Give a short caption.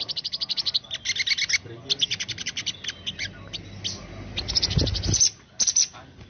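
Caged sunbird (sogon) singing: a few chirps.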